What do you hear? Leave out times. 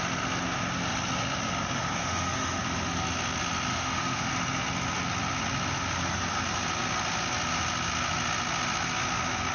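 Tractor-driven wheat thresher running steadily: the tractor engine and the threshing drum, with a steady high whine over the machine noise.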